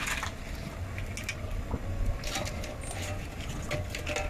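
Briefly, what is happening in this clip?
Guajillo chiles being laid on a comal over a wood fire and toasted: scattered light crackles, taps and rustles at an irregular pace.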